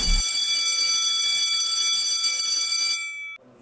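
School bell: an electric bell or buzzer giving one steady, loud, high-pitched tone, the signal that the lesson is over. It cuts off a little over three seconds in.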